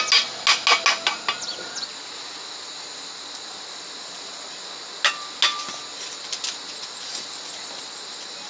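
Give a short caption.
Mason's trowel tapping bricks into their mortar bed.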